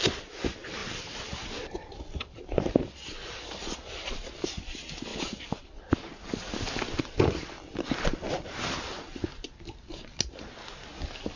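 Crinkly rustling of a nylon dry bag and waterproof clothing being handled, with scattered sharp clicks and light knocks as the bag is loaded into a folding canoe. A low rumble begins near the end.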